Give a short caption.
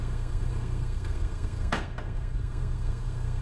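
Mobile crane's diesel engine running steadily with a low rumble while unloading, with a few sharp knocks of goods being handled.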